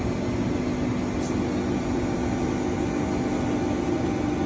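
Schiess Froriep 40 DZ U CNC vertical turning lathe running under power, a steady mechanical hum with a held low tone and no change in speed.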